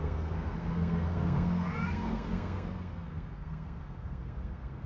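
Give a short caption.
Cat yowling, the warning call of a cat in a face-off with another cat.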